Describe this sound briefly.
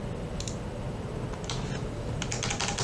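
Clicking of a computer mouse and keyboard in use.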